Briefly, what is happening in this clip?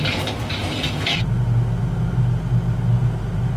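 Cremated-remains pulverizer running: large ball bearings tumbling in its turning drum make a dense, irregular clinking and rattling over a low motor hum as they grind bone fragments to granular remains.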